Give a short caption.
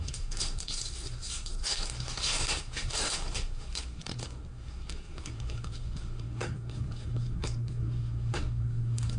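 Hockey card packs being torn open and their wrappers crinkled, in irregular sharp bursts, with cards handled in between.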